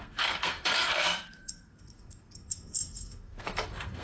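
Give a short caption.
A hand socket ratchet clicking in quick runs as the cylinder head bolts on a Snowbird snowblower engine are backed out, with metal clinks of the loose bolts and tools.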